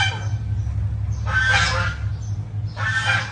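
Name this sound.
animal call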